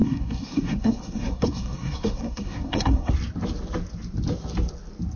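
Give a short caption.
Irregular clicks, taps and rustling of hands fitting a hose clamp back onto a dishwasher drain hose at the garbage disposal.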